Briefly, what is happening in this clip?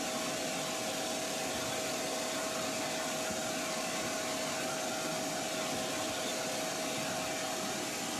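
Parkside wet and dry vacuum cleaner running steadily with a constant whine as its nozzle works over carpet.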